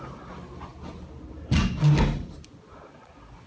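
Closet door being shut: two loud knocks a third of a second apart, about halfway through.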